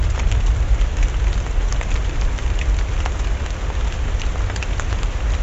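Rain falling on forest vegetation and leaf litter: a steady patter with scattered single drops ticking, over a low rumble.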